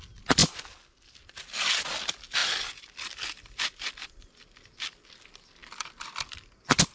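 Pneumatic brad nailer firing into roofing: one sharp shot about half a second in and another, doubled, near the end. In between come a rustling, scraping noise and small crackles from handling the roofing material.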